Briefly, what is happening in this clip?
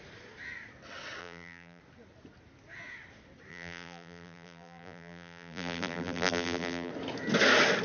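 Busy fishing-harbour bustle: background voices of workers with scraping and knocking, including a shovel working through crushed ice.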